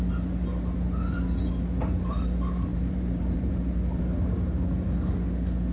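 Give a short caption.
Inside an electric commuter train car rolling slowly: steady low rumble of the wheels on the track under a constant hum, with scattered faint short squeaks.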